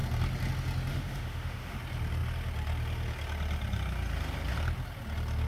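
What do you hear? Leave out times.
Heavy diesel engine of earthmoving machinery running and working, its low drone swelling and easing with the load, with a few brief knocks.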